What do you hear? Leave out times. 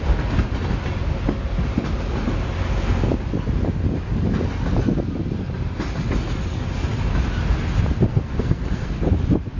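Tropicana juice train's insulated boxcars rolling past close by: a steady rumble of wheels on rail, with the clickety-clack of wheels crossing rail joints.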